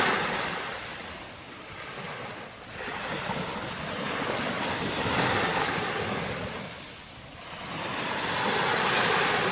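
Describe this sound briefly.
Black Sea waves breaking and washing up the shore.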